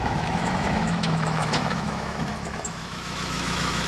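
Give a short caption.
Nissan Navara ute driving along a sealed road: steady engine and tyre noise whose engine note rises and falls slightly.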